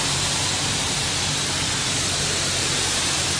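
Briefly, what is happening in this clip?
Self-serve car wash high-pressure spray wand hissing steadily as its water jet strikes a car's body and windows, with a steady low hum underneath.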